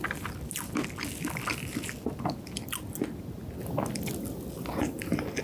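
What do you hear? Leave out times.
Chewing and mouth sounds of a person eating soft strawberry cream sponge cake, with many sharp, irregular wet clicks and smacks.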